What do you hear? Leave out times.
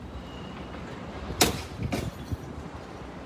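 Junk being unloaded from a box truck: scattered knocks and thuds as items are handled and dropped.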